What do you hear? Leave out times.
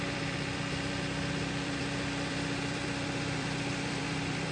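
2013 JCB JS145WT wheeled excavator's diesel engine running steadily as the machine moves about.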